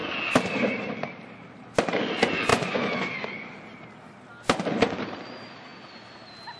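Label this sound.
fireworks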